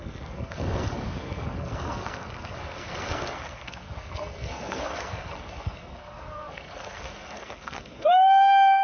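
Wind buffeting the microphone over choppy water, with waves lapping. About eight seconds in, a loud pitched tone starts suddenly: it rises briefly, holds steady, then falls away.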